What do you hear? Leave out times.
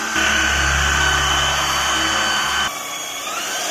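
Black+Decker corded drill spinning a sanding disc against the truck's steel body panels, in short clips that cut abruptly from one to the next, each with its own steady motor whine.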